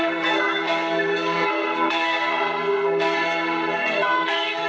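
Church bells ringing: repeated strikes whose tones ring on and overlap into a sustained chord of pitches. The bells stop abruptly near the end.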